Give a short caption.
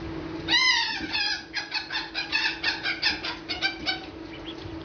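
Ducklings peeping faintly while they feed, over a steady low hum.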